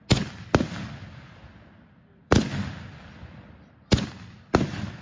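Consumer aerial fireworks going off: five sharp bangs, two close together about half a second in, one about two and a half seconds in and two more near the end, each echoing away.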